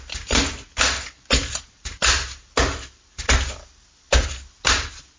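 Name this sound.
footsteps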